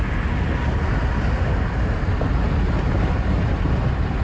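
Steady road noise inside a moving car's cabin while driving on a freeway.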